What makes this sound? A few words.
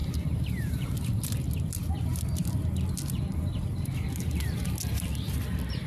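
steel plate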